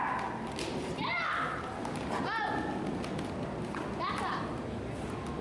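Short shouted calls to a yoked steer team, four of them about a second apart, each rising and falling in pitch, with a few sharp taps between them.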